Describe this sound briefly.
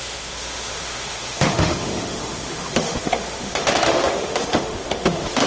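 Aerial firework shells bursting.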